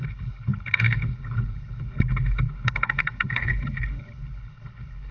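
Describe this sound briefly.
J/24 keelboat under sail: a steady low rumble of wind and water on the onboard microphone.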